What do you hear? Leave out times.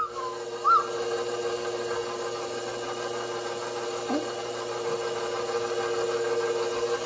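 Electric stand mixer running, its wire whisk beating eggs in a stainless steel bowl.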